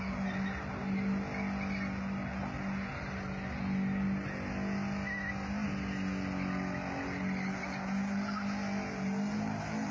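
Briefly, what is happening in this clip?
Volkswagen Golf hatchback spinning doughnuts: the engine is held at high, steady revs under continuous tyre screech.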